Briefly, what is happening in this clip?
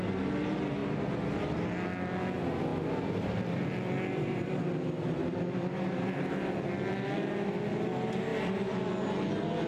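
Several winged stock cars racing around a shale oval: a loud, continuous mix of engine notes from more than one car, each rising and falling as the cars accelerate out of the bends and lift for the turns.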